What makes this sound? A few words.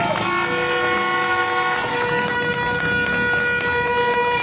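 horn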